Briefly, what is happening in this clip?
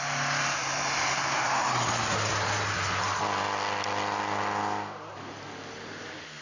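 Historic rally cars passing one after the other at full throttle, engines revving hard.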